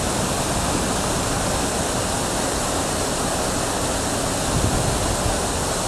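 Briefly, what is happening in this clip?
Revson Fountain's water jets splashing steadily into the pool, a continuous rush of falling water. Low rumbles swell under it a few times.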